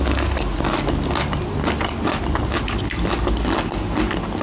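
Close-miked chewing of a bite of pickled cucumber: many small irregular crunches.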